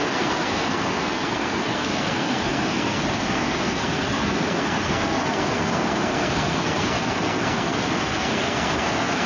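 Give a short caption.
Ocean surf breaking on the shore: a steady rushing hiss of wave wash, with no separate crashes standing out.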